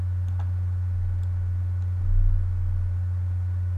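A steady low hum runs throughout. Over it come a few faint computer mouse clicks, about half a second and one and a half seconds in, and a brief low thump about two and a half seconds in.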